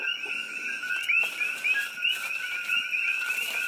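A chorus of coqui frogs calling at night: many overlapping two-note "co-qui" calls, each ending in a short rising chirp, in a dense continuous din.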